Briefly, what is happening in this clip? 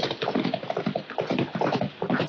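Horses galloping.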